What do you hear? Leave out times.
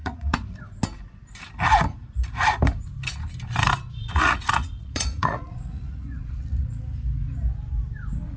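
Hacksaw blade cutting into a thin stainless steel rod, notching the barb of a homemade fishing hook.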